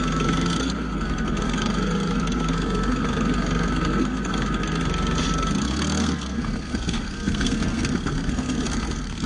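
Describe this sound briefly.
Loncin small gasoline engine of an outrigger racing boat running loud and steady close to the microphone.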